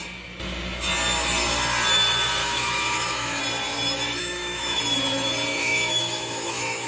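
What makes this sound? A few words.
table saw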